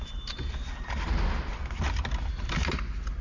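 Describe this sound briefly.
Plastic steering column shroud of a Jeep TJ being worked loose and lifted off by hand: several sharp plastic clicks and knocks.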